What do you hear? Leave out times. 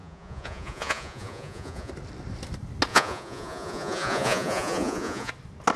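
A skateboard rolling on pavement, its wheels giving a steady rumble, with sharp clacks of the board.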